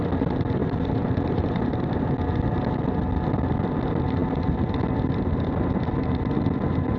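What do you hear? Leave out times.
Arctic Cat Wildcat 1000 side-by-side's big V-twin engine running under way.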